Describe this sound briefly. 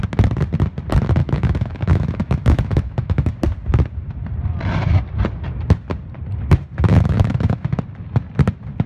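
Aerial fireworks in a final barrage: rapid, overlapping shell bursts and crackle, one on top of another with no let-up.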